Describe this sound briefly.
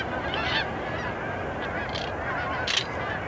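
A huge flock of Canada geese honking overhead, many calls overlapping in a steady din.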